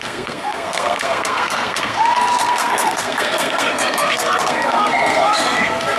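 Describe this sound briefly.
Voices shouting across an outdoor rugby pitch.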